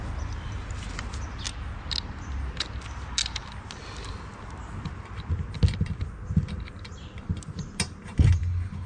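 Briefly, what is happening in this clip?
Small metal clicks and clinks of a quarter-inch self-tapping hex-head screw being handled, fitted into a drill's nut driver and set against a steel strut channel.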